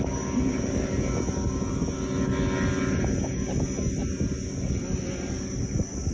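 Schempp-Hirth Arcus M self-launching glider's two-stroke propeller engine running on the takeoff roll, a steady drone that fades slightly near the end as the glider moves away.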